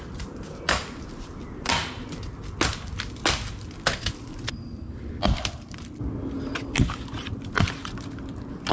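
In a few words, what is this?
hatchet and saw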